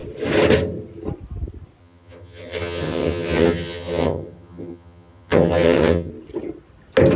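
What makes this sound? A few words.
scrubbing brush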